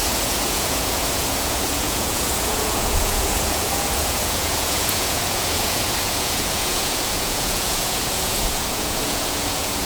berlin wall of sound-n.e. of eiskeller. j.dickens160909
Schönwalde-Glien, Germany